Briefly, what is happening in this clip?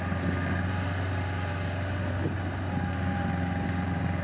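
Kubota diesel engine of a Jacobsen LF3810 mower running steadily under load, driving the hydraulic drive of a homemade amphibious buggy as it pushes out into the water to float. A constant hum with a faint steady whine above it.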